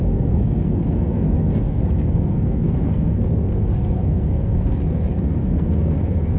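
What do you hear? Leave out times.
Airbus A320 cabin noise on the ground.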